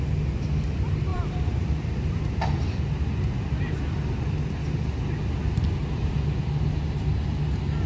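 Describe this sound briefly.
Footballers' distant shouts and calls during a training drill, with a few sharp knocks of a football being kicked, over a steady low rumble.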